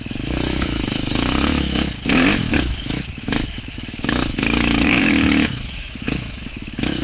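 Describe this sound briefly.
Dirt bike engine revving hard while being ridden along a dirt trail, its pitch rising and falling as the throttle is opened and closed, with several brief dips as the rider backs off.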